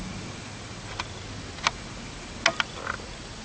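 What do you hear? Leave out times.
Foil booster-pack wrapper crinkling as it is handled: scattered small clicks and rustles.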